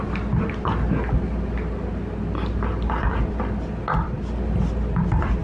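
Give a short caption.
A large pit bull chewing on a red spiky rubber squeaky toy: irregular clicks and gnawing sounds of teeth working the rubber.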